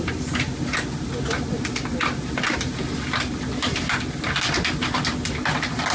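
A cat pawing and biting at a plastic bag on a tile floor: irregular crinkles and clicks of the plastic, several a second at times.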